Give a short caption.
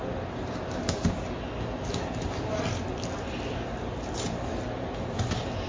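Fillet knife slicing along a whole flounder's backbone and rib bones, with a few sharp clicks.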